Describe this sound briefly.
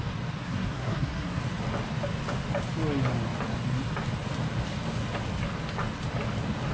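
Food sizzling steadily in hot oil in a pan.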